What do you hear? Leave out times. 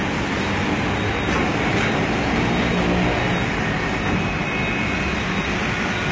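Amada HFA-400 CNC band saw running with a steady machine hum, set to cut an aluminium tube with a 10 mm wall.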